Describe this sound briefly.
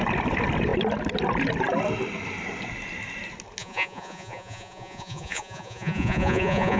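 Scuba breathing through a regulator underwater.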